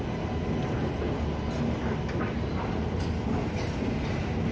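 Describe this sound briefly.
Steady rumble of a train in an underground metro station.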